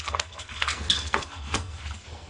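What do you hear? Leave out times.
Water pouring and splashing from plastic jugs onto a wet floor, mixed with knocks and rattles of the jugs being handled.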